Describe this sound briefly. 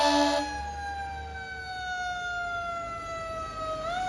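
Fire engine siren wailing, its pitch sweeping up quickly and falling slowly over and over. Several long blasts of the truck's air horn come over it.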